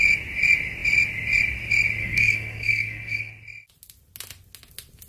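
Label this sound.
campfire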